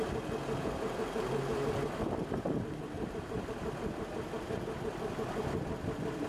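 Diesel-hydraulic shunting locomotive D301 idling with a steady, evenly pulsing hum and low rumble, standing at the platform before departure.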